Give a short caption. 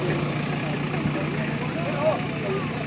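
JCB 4DX backhoe loader's diesel engine idling steadily.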